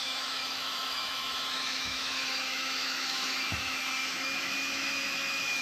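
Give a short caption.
Stick vacuum cleaner running steadily, a constant rush of air with a high whine, as its nozzle is worked over a rug and cushions.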